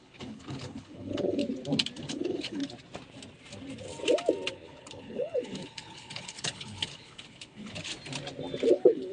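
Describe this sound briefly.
Desi highflyer pigeons cooing over and over in a small loft.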